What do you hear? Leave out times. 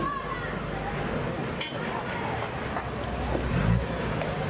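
Diesel engine of a MAN army truck idling under a babble of many voices.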